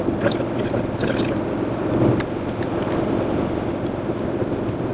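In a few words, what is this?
car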